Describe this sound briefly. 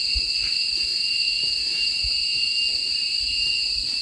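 Insects in a steady high-pitched chorus, with scattered light clicks and rustles.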